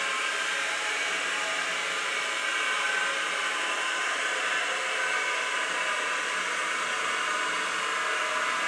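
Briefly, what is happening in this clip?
Toilet flush with an echo effect applied, the rushing water smeared into one steady rush. It starts suddenly and holds at an even level.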